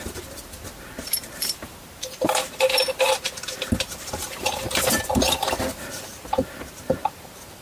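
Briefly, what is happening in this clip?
Small metal parts and tools being handled.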